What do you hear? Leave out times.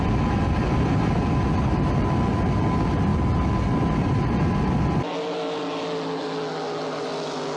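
Motorboat engine running under a loud rushing, rumbling noise of wind and water, with a thin steady whine.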